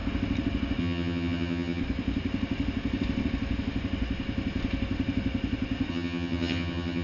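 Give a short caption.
KTM 990 Adventure's V-twin engine running at low, steady revs as the motorcycle crawls over a rocky trail.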